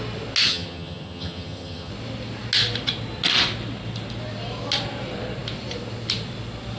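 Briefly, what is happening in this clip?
Sharp plastic clicks and snaps, about six at uneven intervals.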